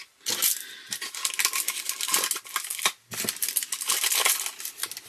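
Packaging crinkling and rustling in the hands as items are unwrapped and taken out of a box, a dense run of irregular crackles.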